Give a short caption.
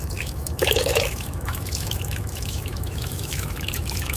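A thin stream of tap water trickles and splashes into a metal pot of water as tomatoes and green peppers are rinsed by hand, with steady dripping.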